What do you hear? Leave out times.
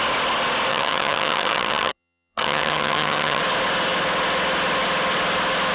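Automatic pocket tissue making machine running at speed.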